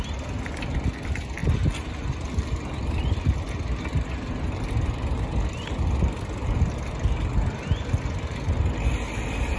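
Wind buffeting the microphone of a camera on a moving bicycle: an uneven low rumble with gusty peaks, along with faint short rising chirps about every second and a half.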